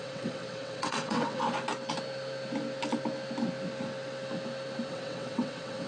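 Light metallic clicks and rattles of a wire fan guard and small screws being fitted against a steel power-supply case with a screwdriver, in a short cluster about a second in and a few scattered ticks after. A faint steady hum runs underneath.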